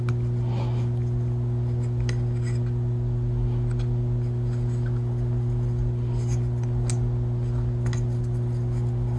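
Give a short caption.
Scattered small clicks and taps as wooden ball eyes on metal screw eyes are handled and fitted inside a hollow carved wooden puppet head, over a steady low hum.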